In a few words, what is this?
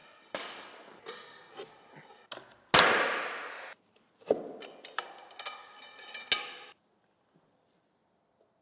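nail gun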